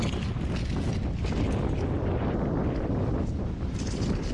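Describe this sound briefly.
Wind rumbling on the microphone, with scattered clicks and scrapes of oyster clusters knocking against a wire mesh cage as they are handled.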